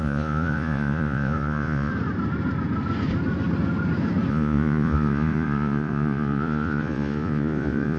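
Traxxas TRX-4 RC crawler's electric motor and geared drivetrain whining as it churns through snow. The whine wavers up and down in pitch with the throttle over a steady low rumble.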